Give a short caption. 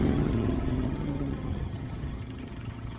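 A PTO-driven Woodland Mills WC88 wood chipper, powered by an 80 hp John Deere tractor, running with a steady engine drone.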